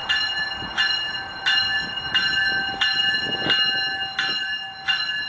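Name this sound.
train bell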